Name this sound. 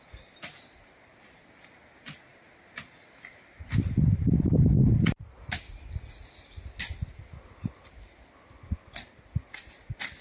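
machete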